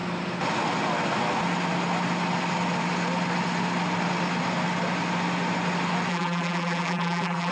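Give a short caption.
Fire engine idling.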